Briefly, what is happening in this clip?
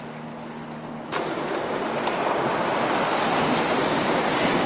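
Surf breaking and washing up the beach, with wind buffeting the microphone; the wash swells and eases, and changes abruptly a few times.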